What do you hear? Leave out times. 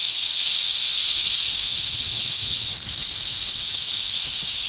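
Rattlesnake buzzing its tail rattle.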